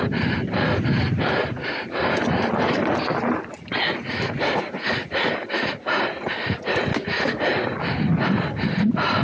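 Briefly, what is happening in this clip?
Mountain biker panting hard while racing downhill, over the constant rattle and knocking of the bike and rumble of the tyres on a bumpy dirt trail.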